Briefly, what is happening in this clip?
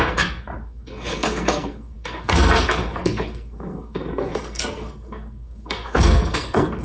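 Glimåkra standard wooden floor loom weaving overshot: wooden boat shuttles are thrown and caught through the shed, with clattering of wood between picks.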